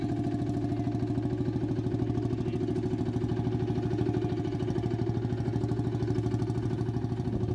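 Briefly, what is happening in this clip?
Vintage tractor engine running steadily while pulling a cultivator through loose soil.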